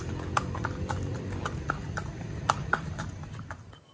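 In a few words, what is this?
horse hooves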